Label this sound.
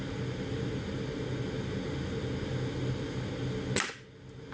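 air rifle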